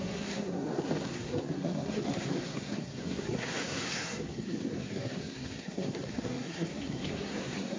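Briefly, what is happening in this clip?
Skis hissing and scraping over packed snow, with wind rushing over the microphone of the skier filming. The noise comes in surges as the skis bite through the turns.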